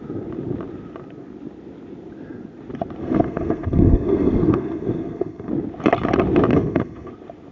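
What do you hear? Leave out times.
Skis scraping and hissing through chopped-up, cut-up snow in a run of turns.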